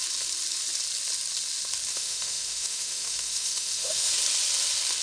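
Diced carrot, sweetcorn and green pepper sizzling steadily in a hot nonstick pan as a wooden spatula stirs them.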